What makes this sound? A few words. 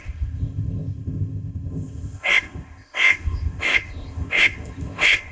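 duck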